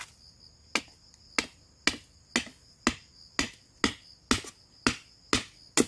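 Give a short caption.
Wood being chopped with a blade.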